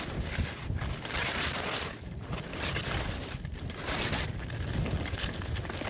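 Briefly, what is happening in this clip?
Wind rushing over the microphone of a camera moving fast downhill on skis, with the hiss and scrape of skis cutting through soft snow.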